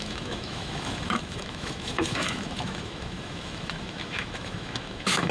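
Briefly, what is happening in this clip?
Fried vegetables tipped onto rice in a large aluminium pan and mixed in with a metal ladle, over a faint steady sizzle.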